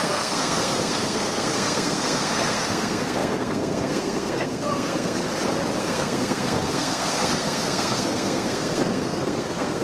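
Dog sled moving over glacier snow: a steady rushing hiss of the runners and the dogs' feet on the snow, mixed with wind on the microphone. The pulling dogs are silent.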